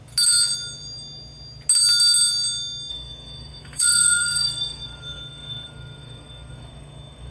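Altar bells rung three times, each ring sharp at the start and fading over a second or two, the last ringing longest: the bells that mark the elevation of the consecrated host at Mass.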